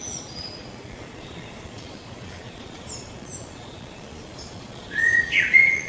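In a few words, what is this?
bumblebee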